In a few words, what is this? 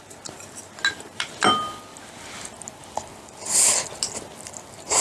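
eating sounds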